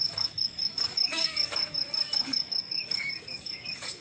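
Field crickets chirping in a fast, even pulsing trill that keeps on steadily.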